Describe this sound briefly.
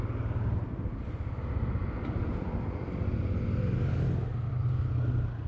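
A motor vehicle running steadily, a continuous low rumble with road or wind noise over it.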